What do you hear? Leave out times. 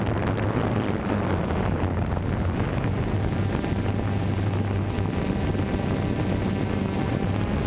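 DJI quadcopter drone's propellers humming steadily.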